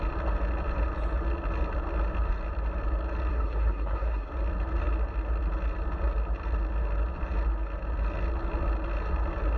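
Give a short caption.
Wind buffeting a bike-mounted GoPro Hero4's microphone while riding a fixed-gear bicycle, a loud, steady low rumble mixed with road noise.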